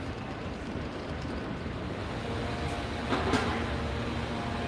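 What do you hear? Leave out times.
Steady low rumble of city traffic.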